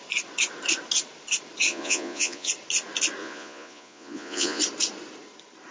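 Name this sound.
brush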